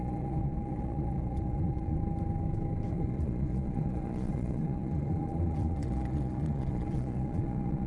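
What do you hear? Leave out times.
In-cabin sound of a Boeing 777-200LR on its takeoff roll: its GE90 engines at takeoff power with a steady whine over a deep rumble from the wheels on the runway.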